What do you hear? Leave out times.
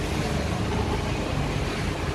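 Wall-mounted electric fan running: a steady low rumble of moving air.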